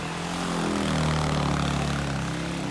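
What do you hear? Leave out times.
KTM 450 SX quad's single-cylinder four-stroke engine revving hard in repeated swells as the quad spins donuts on ice.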